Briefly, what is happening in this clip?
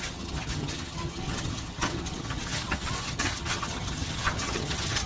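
Beaten egg frying in a nonstick pan: a steady sizzle with frequent small, sharp crackles throughout.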